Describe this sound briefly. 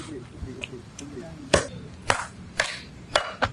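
Heavy cleaver chopping raw chicken on a round wooden chopping block. About nine sharp chops.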